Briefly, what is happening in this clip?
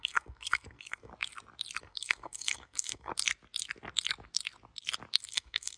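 Close-miked ASMR mouth sounds: quick wet clicks and sucking noises in a rapid, uneven stream, broken by a few short pauses.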